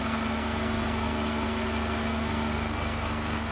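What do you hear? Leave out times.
Diesel injection-pump test bench driving an inline Bosch-type injection pump: a steady mechanical hum with several steady tones and a hiss.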